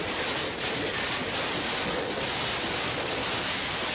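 A steady rushing, hissing noise with no distinct crashes or knocks in it.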